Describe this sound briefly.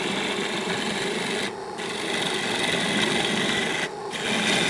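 Lathe gouge cutting into a spinning segmented wooden platter.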